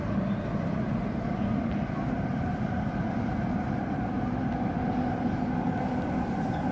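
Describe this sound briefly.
Class 345 Elizabeth line train running in service, heard from on board.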